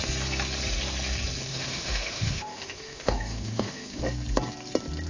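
Pandan and curry leaves sizzling in hot oil in a wok. The loud hiss dies down about two and a half seconds in, and a utensil then scrapes and clicks against the wok as chopped garlic is added and stirred.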